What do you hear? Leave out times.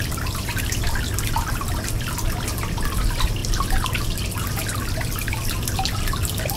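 Water trickling and dripping from tier to tier of a small tabletop cascade fountain into its basin: a steady splashing trickle full of small drips, over a low steady hum.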